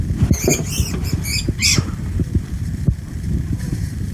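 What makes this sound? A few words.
mouse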